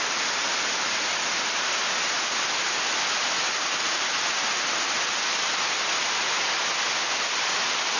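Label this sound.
rushing water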